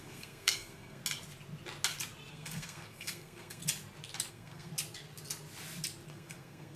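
Chopsticks and a spoon clicking and scraping on a metal tray of salad as food is picked up, a series of sharp clicks about one or two a second, with chewing underneath.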